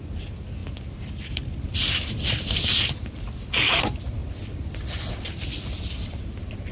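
Close handling noise: rustling from about one and a half to two and a half seconds in, then a sharp knock about three and a half seconds in, with a few small clicks around it.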